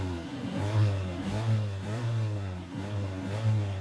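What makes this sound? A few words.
car engine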